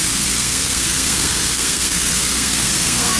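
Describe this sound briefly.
Steady hiss of old tape noise with a low electrical hum under it.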